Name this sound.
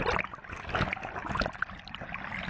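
water splashing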